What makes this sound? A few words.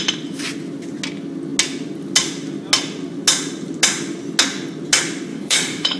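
hammer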